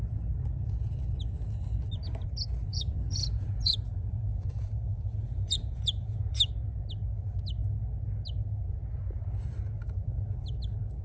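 Newly hatched Australorp chicks peeping: short, high peeps, scattered and in quick runs, most of them between about two and six seconds in. A steady low hum runs underneath.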